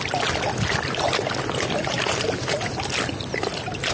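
Small irregular water splashes and dripping trickles, a few a second, around a fishing net being handled in the water.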